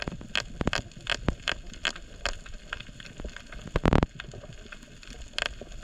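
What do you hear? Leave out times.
Underwater crackle of a coral reef: a dense, irregular stream of sharp clicks, typical of snapping shrimp.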